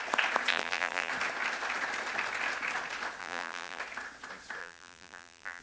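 Audience applauding, a dense patter of many hands clapping that thins to a few scattered claps and dies away near the end.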